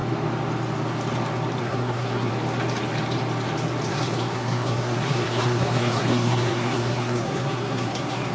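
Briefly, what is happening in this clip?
Short knocks and clatter of cut greens being handled on a cutting board and dropped into a plastic colander.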